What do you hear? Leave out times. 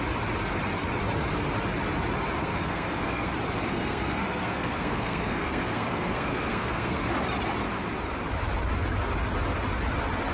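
Heavy rain pouring down steadily, an even hiss of rain on windows and a glass canopy roof.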